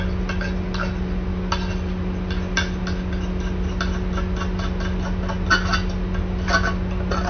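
Tuna can's loose metal lid scraping and tapping against the open tin as the drained tuna is pushed out into a plastic bowl: irregular clicks and scrapes, a few sharper knocks in the second half. A steady low hum runs underneath and cuts off suddenly near the end.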